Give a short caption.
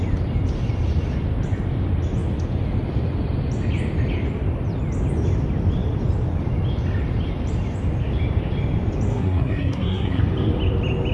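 Woodland ambience: small birds chirping, with several quick trills, over a steady low background rumble.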